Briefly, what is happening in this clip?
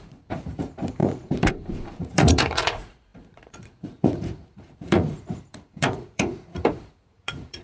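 Thread being sawed back and forth behind chrome plastic emblem letters to cut through their foam adhesive tape, with irregular scratchy rasps and clicks as the letters come loose.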